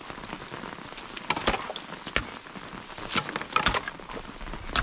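Steady rain, with a scattering of sharp knocks and clicks through the middle.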